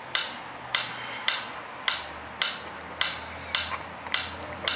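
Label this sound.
metronome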